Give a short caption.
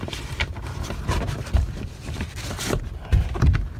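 A paper record sleeve and a mock vinyl record from a stamp folio being handled as the record is worked back into its sleeve: irregular paper rustling and scraping with light knocks and taps.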